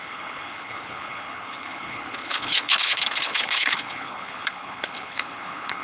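Rough scraping and rubbing noises: a loud, dense cluster of irregular rasping clicks about two and a half seconds in, lasting a second and a half, then a few single sharp clicks over a faint steady background hiss.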